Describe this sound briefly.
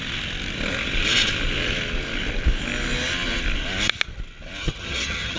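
Off-road racing motorcycle engine running hard, its pitch rising and falling as the throttle is worked, with wind noise and rattling clatter.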